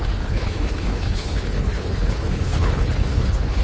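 Steady low background rumble, with a few faint light clicks and rustles, probably from the glass being handled.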